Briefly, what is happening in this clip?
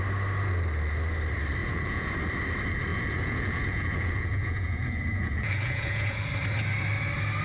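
Onboard sound of a 602 sportsman dirt modified's GM 602 crate V8 running on track.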